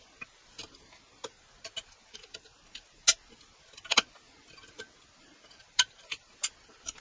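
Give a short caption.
Irregular sharp metallic clicks and taps as pliers and small parts are handled against a bare aluminium motorcycle cylinder head.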